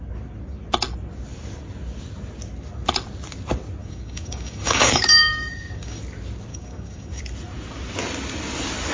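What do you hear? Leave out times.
Handling of a cardboard shipping box: a few sharp taps and clicks.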